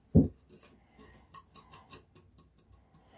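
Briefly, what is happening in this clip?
A cedar block being set down and shifted on a wooden workbench: a few sharp wood-on-wood knocks.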